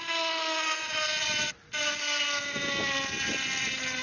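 Rubber inner tube pressed against the tread of a spinning bicycle tyre to scuff the spot for a patch. It makes a steady buzz that slowly drops in pitch as the wheel coasts down. The buzz breaks off briefly just under two seconds in and comes back lower.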